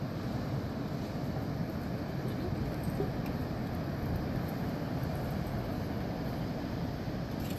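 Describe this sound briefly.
Ocean surf breaking: a steady, unbroken rushing noise, heaviest in the low end.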